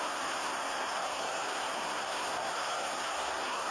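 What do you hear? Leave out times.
River Afon Artro in spate after heavy rain, pouring over broad rapids: a loud, steady rush of white water.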